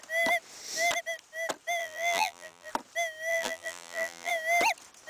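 Minelab Eureka Gold metal detector sounding a rapid run of warbling tones, many ending in a quick upward chirp, with sharp clicks between them, as its coil is pumped up and down to ground-balance. The tones are the detector screaming over highly mineralized soil, not over metal.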